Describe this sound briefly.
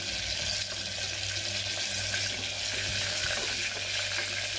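Keema koftas frying in hot oil in an aluminium pressure cooker, a steady sizzle, with a metal spoon scraping and clinking against the pot as the koftas are lifted out.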